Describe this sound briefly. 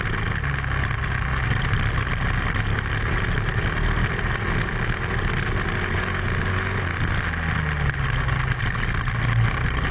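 Dual-sport motorcycle engine running under way on a gravel road, under a steady rushing noise; the engine note rises and falls a couple of times with the throttle.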